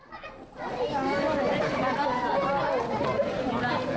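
Many children's voices chattering and calling out at once, fading up from silence within the first second.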